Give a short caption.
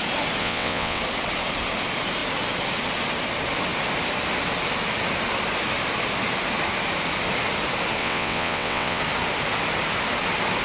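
Small mountain waterfall splashing down over rocks into a pool.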